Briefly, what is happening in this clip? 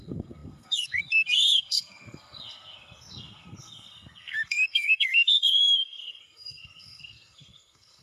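Oriental magpie-robin singing.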